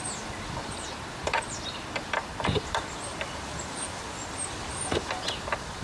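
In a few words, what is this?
Allen key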